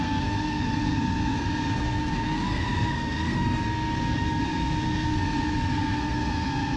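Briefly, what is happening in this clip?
GEPRC FPV quadcopter's brushless motors and propellers whining steadily, heard through the GoPro mounted on the drone, the pitch dipping and rising slightly with small throttle changes.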